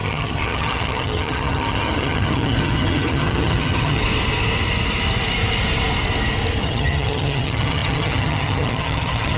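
Diecast toy trucks' wheels rolling over a ribbed mat, making a steady rolling rattle with a low rumble.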